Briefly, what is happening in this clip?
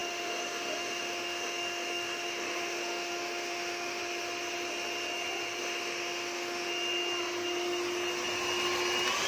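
Singer electric hand mixer on its stand, its beaters whisking a liquid mixture in a plastic bowl.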